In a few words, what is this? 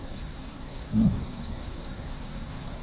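mongoose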